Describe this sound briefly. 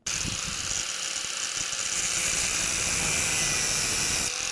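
Angle grinder with a thin cut-off disc cutting through ribbed steel rebar.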